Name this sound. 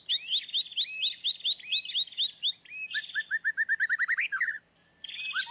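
bird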